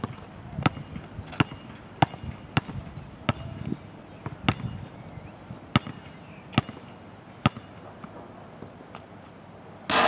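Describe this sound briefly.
Basketball dribbled on a hard outdoor court.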